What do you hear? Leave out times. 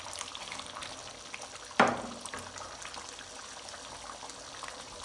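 Chickpea curry gravy simmering and bubbling in a pan, a steady low sound.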